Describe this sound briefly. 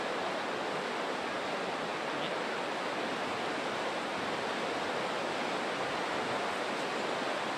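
Spokane Falls and the fast river rapids below them, a steady, unbroken rush of white water.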